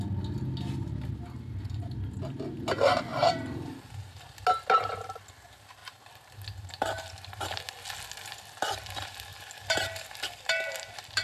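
Metal lid lifted off an aluminium cooking pot with a ringing clatter a few seconds in. Then a steel spoon stirs onion and green chilli frying in the pot, striking the metal with a series of short ringing taps over a faint sizzle.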